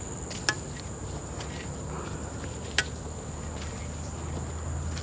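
Insects buzzing steadily on one thin, high note, with a faint low rumble beneath and two light clicks, one just under a second in and one about three seconds in.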